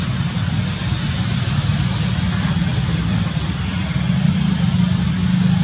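Steady low rumble with a faint hiss above it, unchanging throughout.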